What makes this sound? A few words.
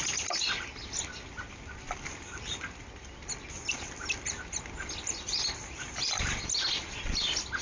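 bird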